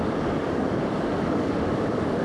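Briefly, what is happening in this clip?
Steady rushing of a large, fast river running over rapids, an even wash of water noise with no breaks.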